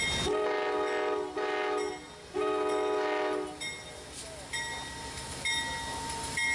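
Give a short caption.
Amtrak GE Genesis P42DC diesel locomotive sounding its Nathan K5LA five-chime horn.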